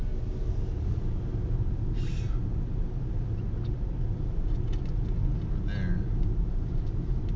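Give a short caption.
Steady low rumble of road and engine noise inside a moving Hyundai car's cabin.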